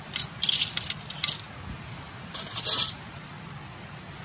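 Glowing wood embers crackling and ticking, with two short spells of sharp, high crackles about one second and three seconds in over a low steady hum.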